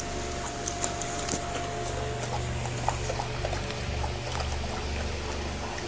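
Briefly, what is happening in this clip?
Husky eating moist kibble mixed with vegetables from a steel bowl: irregular crunching, clicking and wet smacking as it chews, over a steady low hum.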